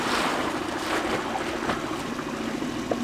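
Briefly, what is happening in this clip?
Small boat's outboard motor running steadily, over a wash of water and wind noise.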